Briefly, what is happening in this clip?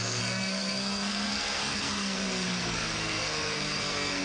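Porsche 911 GT3 Cup race car's flat-six engine, heard from inside the cockpit at racing speed. The engine note climbs and falls again and again as it pulls through the gears, shifts and brakes for corners.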